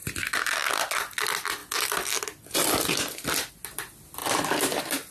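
Thin clear plastic toy packaging crinkling and crackling as it is handled, in several irregular bursts with short pauses between them.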